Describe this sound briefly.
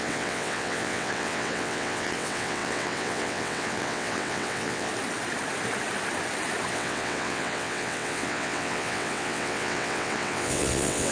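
Rocky river flowing over and around boulders.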